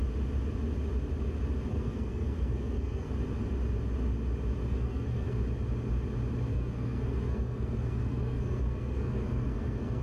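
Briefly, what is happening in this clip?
Steady low rumble of a jet aircraft cabin in flight.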